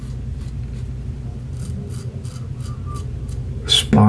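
Double-edge safety razor scraping through lathered stubble in short, quiet strokes, about three a second, with a sharper click near the end.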